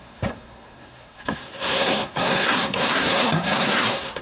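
Wooden tambour lid of a bread bin being slid back and forth in its grooves: several wooden rubbing strokes in a row, after a light knock about half a second in.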